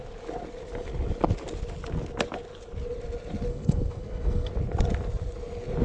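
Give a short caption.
Onewheel electric board rolling fast down a dirt trail: wind buffeting the microphone and tyre rumble over the dirt, under a steady hum from the hub motor, with scattered sharp clicks.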